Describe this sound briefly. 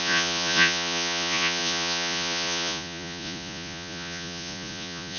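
Steady rain hiss with a few short clicks and knocks of utensils being handled.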